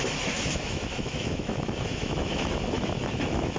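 Passenger train running at speed, heard from an open carriage window: a steady rumble of wheels and carriage, with wind buffeting the microphone.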